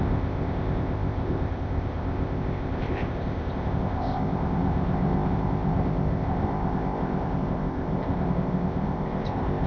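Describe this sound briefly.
Hino PA-KR234J1 city bus running on the road, heard from inside the passenger cabin: steady engine and road noise.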